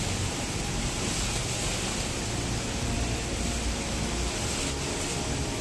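Large waterfall: a steady, unbroken rush of heavy white water pouring over and churning through rock.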